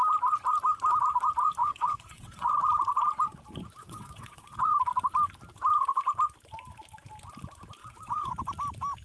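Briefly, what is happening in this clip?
Zebra doves (perkutut) cooing in runs of rapid, quavering staccato notes.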